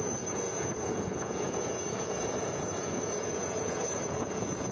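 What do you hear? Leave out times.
Helicopter flying low over the sea: a loud, steady rotor and engine roar with a thin high whine, mixed with surf breaking on the rocks.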